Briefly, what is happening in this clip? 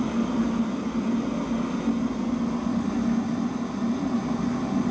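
Steady roar of a commercial gas wok range running, its burners and blower going without a break.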